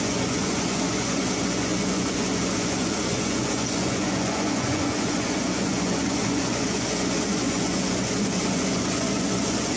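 Steady, loud drone of a running marine inert gas generator, its combustion-air blower and burner, with a continuous low hum.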